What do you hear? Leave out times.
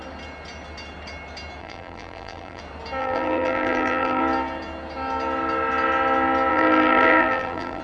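Union Pacific diesel locomotive's air horn sounding as it approaches.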